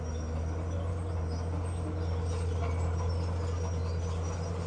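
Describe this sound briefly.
Crawler bulldozer's diesel engine running steadily under load while its steel tracks clank and squeal as it pushes crushed stone.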